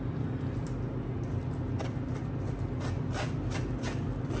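Wooden spoon scraping and tapping against a wire-mesh strainer while wet crushed pineapple is mashed and pushed out of it, a scatter of soft scrapes and clicks that come more often from about two seconds in, over a steady low hum.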